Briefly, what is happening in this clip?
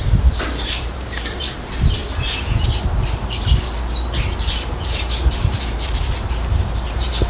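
A small bird chirping over and over in short, high calls, some falling in pitch, over a steady low hum, with a few soft low thumps.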